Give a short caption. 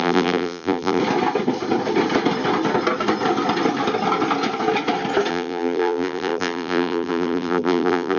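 Horse-drawn farm rig with a metal packing roller rattling and clanking without pause as it is pulled along a rough track, with metal chinking throughout.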